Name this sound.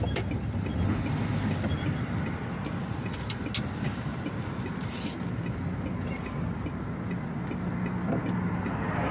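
truck engine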